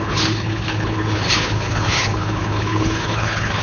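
JCB 3DX backhoe loader's diesel engine running steadily as the backhoe arm digs into soil, with a few short scraping noises.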